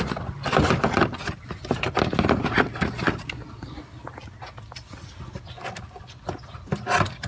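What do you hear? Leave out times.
Plastic air filter box lid and panel air filter being handled and seated in a car's engine bay: a run of irregular plastic knocks, clicks and rattles.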